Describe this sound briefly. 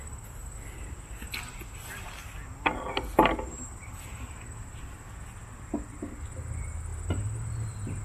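Crossbow being handled while it is cocked and carried.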